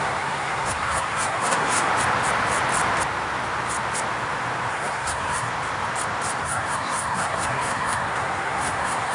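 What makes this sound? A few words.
insect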